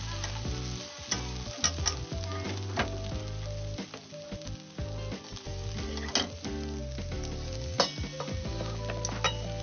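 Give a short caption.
Lotus root slices and shirasu whitebait sizzling in a non-stick frying pan while being stirred with wooden chopsticks, with frequent sharp clicks of the chopsticks against the pan.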